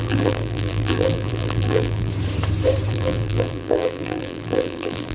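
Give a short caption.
Green chillies, ginger, garlic and curry leaves sizzling in hot coconut oil in a stainless steel pan, stirred with a spatula that scrapes and ticks against the metal, sautéing until they brown.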